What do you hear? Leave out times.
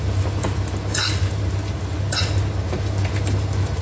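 Fork mashing ripe bananas on a ceramic plate.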